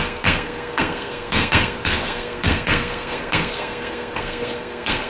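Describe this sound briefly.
Chalk writing on a chalkboard.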